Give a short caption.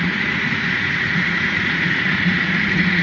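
Kato N scale model container train running on the track.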